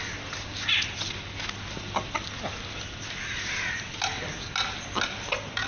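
Chickens pecking grain off a concrete floor: irregular sharp taps of beaks on the hard ground, with soft clucking.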